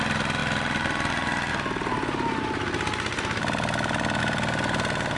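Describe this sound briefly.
Tractor's diesel engine running steadily under load.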